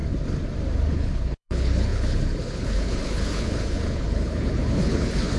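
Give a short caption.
Wind buffeting the microphone on a boat at sea, a steady low rumble, with waves washing around the boat.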